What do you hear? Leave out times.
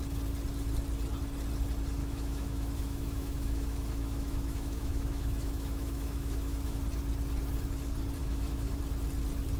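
Rice combine harvester's engine and unloading auger running steadily while unloading paddy into a lorry, with a steady hum over a low rumble.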